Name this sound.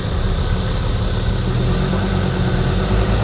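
car engine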